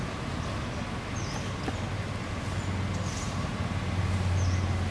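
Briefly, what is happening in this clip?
Outdoor ambience.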